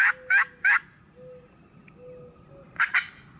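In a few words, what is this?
turkey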